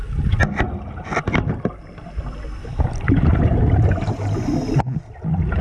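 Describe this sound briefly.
Muffled underwater sloshing and gurgling of water against a camera in its waterproof housing, a low rumbling wash that swells and fades, with a few sharp knocks.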